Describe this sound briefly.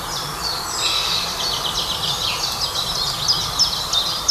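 Woodland birds chirping and singing busily throughout.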